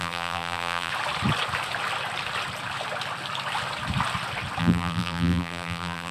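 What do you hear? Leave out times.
Water splashing and churning at the surface of a floating fish cage as feed pellets are scattered onto it and the fish rise to feed, a steady hissing splash with a few dull low thumps.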